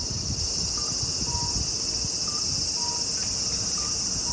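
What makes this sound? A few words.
insects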